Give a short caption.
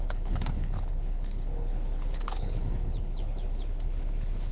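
Small birds chirping outdoors.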